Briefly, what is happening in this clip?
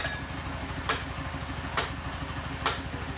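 An engine idling steadily with an even low pulsing.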